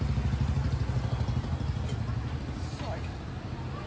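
Low, steady rumble of a nearby idling engine, such as a motorcycle, in street noise; it eases a little near the end.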